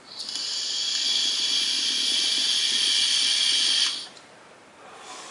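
Air hissing in through the half-closed airflow holes of a Univapo Unix MTL e-cigarette atomizer during one draw of about four seconds, relatively loud for a mouth-to-lung device, cutting off sharply at the end.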